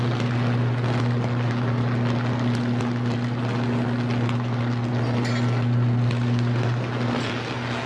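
Electric arc burning across a high-voltage disconnect switch: a loud, steady electrical buzz with sharp crackling pops, easing off about seven seconds in as the arc dies down.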